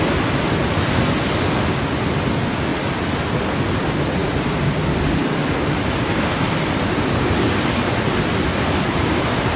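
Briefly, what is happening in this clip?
Atlantic surf breaking over rocks: a steady rush of churning whitewater that swells louder as bigger waves break, especially in the later part.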